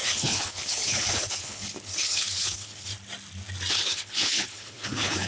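Bubble wrap and cardboard packaging crinkling and rustling as a parcel is unpacked by hand, with some tearing, in irregular bursts that go quieter about halfway through.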